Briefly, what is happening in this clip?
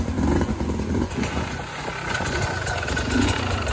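Off-road enduro motorcycle engines revving hard and unevenly under load as the bikes claw up a steep slope.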